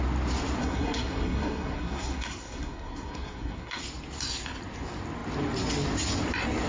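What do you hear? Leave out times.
Metal chopsticks tossing and mixing sauced noodles in a bowl, with scattered sharp clicks of the chopsticks against the bowl.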